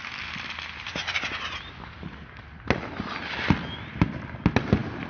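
Fireworks going off, with several sharp bangs in quick succession from about two and a half seconds in.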